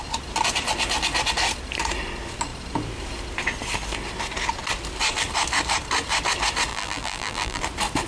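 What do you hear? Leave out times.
Screws holding the Solex 3800 crankcase to the engine block being tightened with a hand tool.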